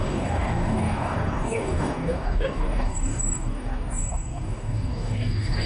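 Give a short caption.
City street ambience: a steady rumble of road traffic, with passers-by talking faintly.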